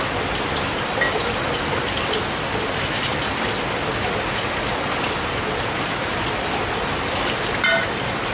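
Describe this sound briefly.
Steady rain falling, with a handful of sharper taps standing out.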